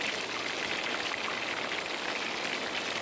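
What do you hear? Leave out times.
Whole chicken frying in hot oil in a wok: a steady sizzle, broken off for an instant a few times.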